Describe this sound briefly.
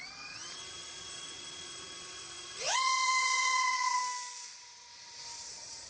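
Electric motor and propeller of a small RC foam plane spinning up to a steady whine.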